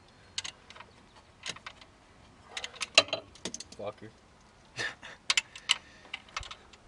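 Irregular light metal clinks and clicks of hand tools on the engine's accessory drive, as the new drive belt's tension is being adjusted.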